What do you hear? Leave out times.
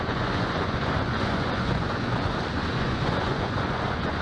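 Loud, steady wind rush over the microphone of a camera mounted on a small model aircraft in flight.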